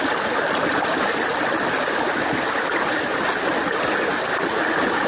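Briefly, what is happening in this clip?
A fast river rushing steadily, its current breaking into ripples around branches trailing in the water.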